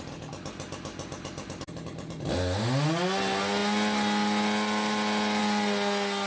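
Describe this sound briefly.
Echo CS-620 two-stroke chainsaw on a dyno.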